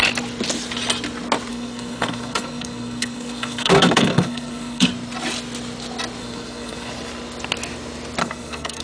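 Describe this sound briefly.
Scattered clicks, snaps and rattles of hand wiring work, wire terminals and a crimping tool being handled.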